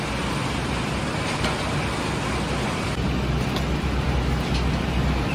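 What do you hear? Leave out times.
Bakery dough-sheeting machine running.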